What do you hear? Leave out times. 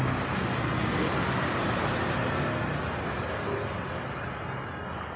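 Road traffic passing.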